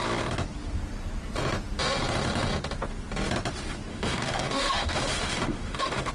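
Hands folding and shaping bread dough on a floured plastic cutting board: soft scraping and rubbing of dough and flour on the board, in uneven bursts with short pauses.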